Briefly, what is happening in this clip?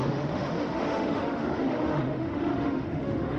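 Steady jet noise from a formation of BAE Hawk T1 jet trainers flying a smoke-trailing display pass.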